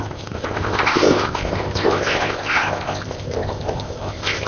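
Shallow water splashing and dripping as a wet trammel net is pulled by hand out of floodwater into a plastic basin, in irregular small splashes and trickles, heaviest in the first half.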